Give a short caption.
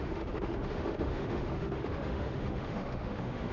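Road and wind noise of a scooter ride, with wind buffeting the action camera's microphone.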